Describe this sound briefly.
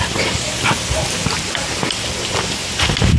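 Light, irregular ticks and scuffs of steps on a dirt road as a dog trots along.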